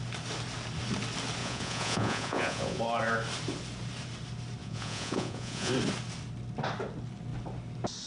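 Thin plastic grocery bags rustling and crinkling as groceries are lifted out and set on a counter, with a few knocks of items put down, the loudest about two seconds in. Near the end it gives way to a steady high chorus of crickets.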